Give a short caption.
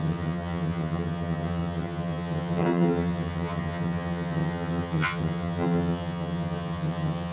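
A small electric motor hums steadily, like a fan or blower. A few sharp knocks and clicks sound over it.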